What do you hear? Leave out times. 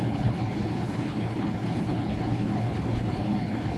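Steady cabin hum inside a Boeing 777-300ER on the ground, its GE90 engines running at idle: a constant low drone that neither rises nor falls.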